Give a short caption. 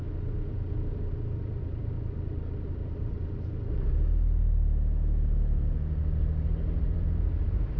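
Two sharp knocks.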